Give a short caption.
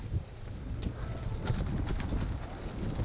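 Wind buffeting the microphone of a camera riding on a mountain bike descending a rough dirt singletrack, with frequent rattles and knocks from the bike over roots and stones.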